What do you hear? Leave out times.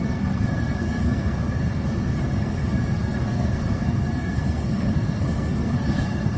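Airliner cabin noise in flight, heard from a window seat over the wing: a steady, loud rumble of engines and airflow, with a faint steady whine above it.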